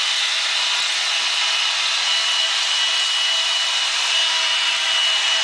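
Handheld vacuum cleaner running steadily: a high whine over a rushing hiss as it sucks up spilled birdseed from the bottom of the bird cage.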